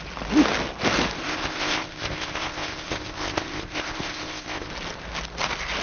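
Irregular crinkling and rustling handling noise, with a few sharper crunches about half a second in.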